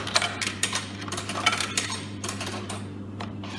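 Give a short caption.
50p coins clinking through a vending machine's coin mechanism and dropping into the change-return cup, in several bursts of metallic clatter. A steady low hum runs underneath.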